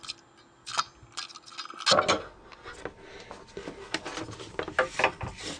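Small clicks, taps and scraping as a soldering iron tip is drawn along heat-shrink tubing on a spliced coax cable and the cable is handled over a wooden block. The noises come in a busy run from about two seconds in.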